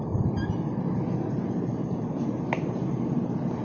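Low steady room noise with one short, sharp click a little under three seconds in.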